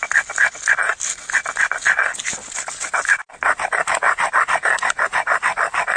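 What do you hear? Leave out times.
Stone grinder rubbed rapidly back and forth on a flat stone grinding slab (shil-nora), wet-grinding ginger, garlic, green chillies and onion into paste: a fast, continuous rasping scrape.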